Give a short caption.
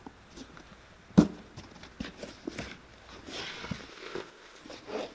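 Handling noise as a leather sole is fitted to a cowboy boot on a wooden workbench.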